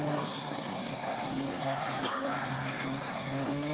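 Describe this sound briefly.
Audi quattro's 2.5 TDI diesel engine revving hard while the car spins its wheels through snow.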